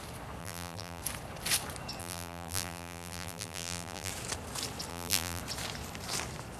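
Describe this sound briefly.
Scattered light knocks, taps and scuffs of rigid foam-board insulation covers being lifted off wooden beehives and set down, with footsteps on grass and leaves.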